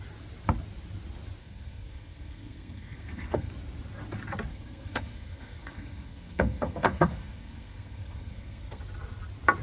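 Irregular wooden knocks and clunks from lumber being handled and set against a timber roof frame: single knocks spread through, a quick run of several about six and a half seconds in, and a sharp double knock near the end.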